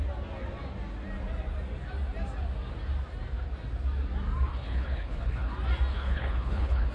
vancouver, granville street, friday night party zone
friday night in downtowns favourite party zone. police cars block the street. big crowd of people all over the street and in rows in front of different clubs.
soundmap international
social ambiences/ listen to the people - in & outdoor nearfield recordings